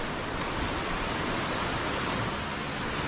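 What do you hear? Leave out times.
Shallow river whitewater rushing steadily over rock slabs and cascades.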